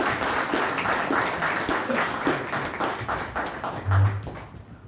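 Audience applauding, dense clapping that thins out and dies away near the end, with a brief low thump about four seconds in.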